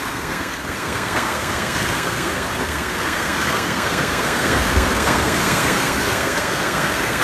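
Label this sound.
ocean surf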